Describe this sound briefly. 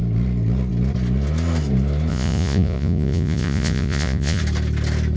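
Engine of a stripped-out 2002 Oldsmobile Alero demolition derby car, heard from inside the gutted cabin while driving slowly.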